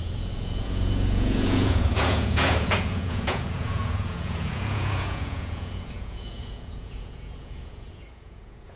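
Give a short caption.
A motor vehicle passing by.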